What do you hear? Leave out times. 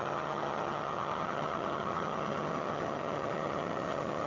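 A train running through the station.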